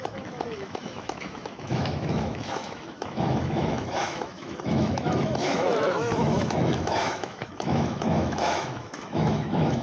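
Footsteps of many runners in running shoes striking the asphalt as they pass close by, the footfalls overlapping in a quick, uneven patter, along with indistinct voices.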